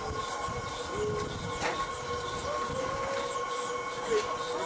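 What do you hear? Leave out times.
Miniature live-steam locomotive standing, with a steady hiss of steam and a steady high-pitched whine, and voices in the background.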